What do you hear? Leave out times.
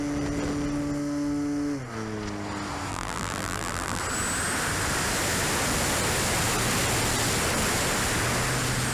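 Onboard sound of an RC aerobatic airplane in flight: the motor and propeller running under heavy wind rush across the microphone.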